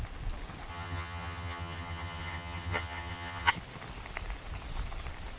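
Cream sauce simmering and sizzling in a frying pan over a log fire, with scattered small pops and one sharper pop about three and a half seconds in.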